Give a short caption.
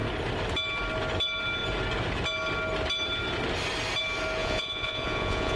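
Shay geared steam locomotive working slowly.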